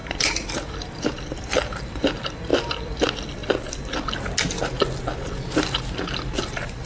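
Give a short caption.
Close-miked chewing and biting of fufu with okra soup and crab.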